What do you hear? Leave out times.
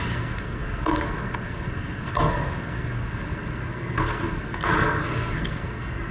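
Knife cutting notches into a strip of heel leather (a split lift), a short sharp click with each cut, about eight cuts at uneven intervals.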